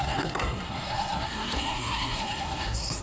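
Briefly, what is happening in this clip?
Element RC Enduro Trailrunner crawler's electric motor and gearbox whining as it climbs out of a muddy rut.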